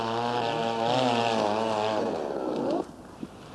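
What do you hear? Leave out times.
A chainsaw running.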